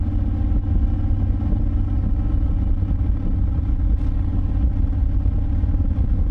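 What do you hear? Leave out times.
2019 Harley-Davidson Breakout 114 (FXBRS), its Milwaukee-Eight 114 V-twin running through a Vance & Hines Big Radius exhaust, cruising at a steady speed with an even, unchanging engine note.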